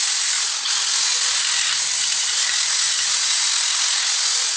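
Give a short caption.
Electric drill fitted with an abrasive disc, used as a makeshift grinder, grinding rust off a steel tap wrench held in a bench vice.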